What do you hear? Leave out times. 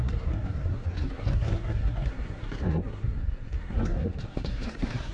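Wind buffeting the microphone of a camera on a mountain bike descending a dirt trail at speed. The tyres roll over dirt and stones, and the Canyon Torque full-suspension bike knocks and rattles over bumps again and again.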